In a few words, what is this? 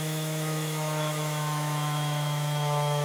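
orbital sander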